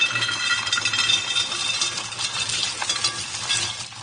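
A dry mix of roasted chickpeas, nuts, seeds and sugared almonds poured from a bowl onto a ceramic plate: many small hard pieces clattering and clinking on the plate.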